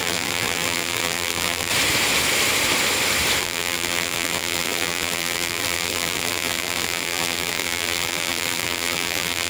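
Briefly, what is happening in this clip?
Heavy rain, a downpour, falling steadily on a paved road and grass.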